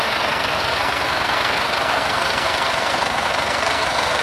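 Diesel engine of a tractor or heavy truck running steadily at idle, with an even low throb.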